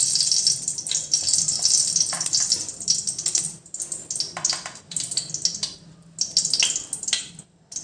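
A spoonful of ghee sizzling as it melts in a hot aluminium pan. A steady hiss at first thins into scattered crackles and pops, dying away near the end.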